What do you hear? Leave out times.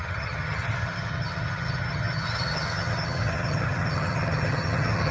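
Fiat 480 tractor's diesel engine running steadily under load as it pulls a tine cultivator through tilled soil.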